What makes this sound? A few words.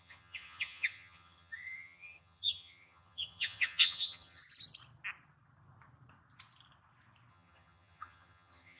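baby monkey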